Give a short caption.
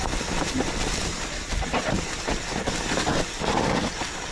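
Mountain bike rolling fast down a dirt forest trail: knobby tyres on dirt and roots, the bike's frame and parts clattering over the bumps, and wind rumbling on the microphone.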